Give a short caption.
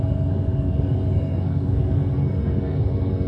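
Airliner cabin noise in flight: the engines' steady low drone with a few constant hum tones over it, unchanging throughout.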